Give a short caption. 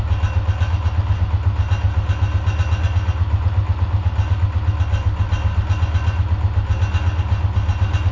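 Honda CGL 125's single-cylinder four-stroke engine idling steadily, an even, fast exhaust beat with no revving.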